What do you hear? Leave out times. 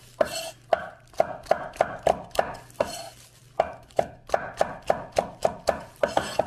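Kitchen knife chopping green onions and green chili peppers on a wooden cutting board.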